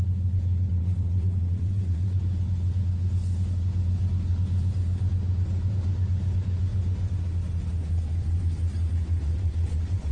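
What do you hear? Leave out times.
Freight cars of a passing freight train rolling by on the rails.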